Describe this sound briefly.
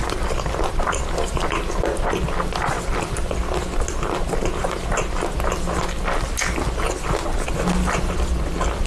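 Close-miked chewing of a thick gimbap roll filled with pork belly, spicy fire noodles, lettuce and a whole cheongyang chili. Chewing goes on throughout as many irregular small wet clicks and crunches.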